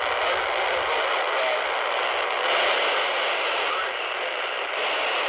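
Handheld PNI Escort HP 82 CB radio's speaker giving a steady FM receiver hiss, thin and band-limited, as it is stepped through the 27 MHz German extra channels 67 to 72.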